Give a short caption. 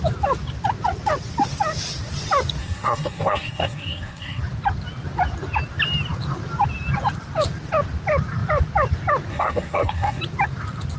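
Grey francolin giving faint, rapid calls.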